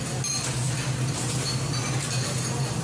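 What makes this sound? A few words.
kitchenware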